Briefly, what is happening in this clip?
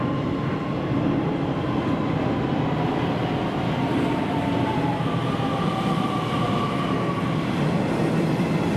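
Nishitetsu Tenjin-Ōmuta Line electric train running.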